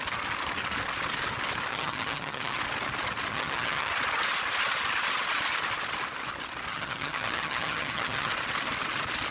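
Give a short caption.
Steady wind noise over the microphone, mixed with motorcycle engine and tyre noise at highway cruising speed.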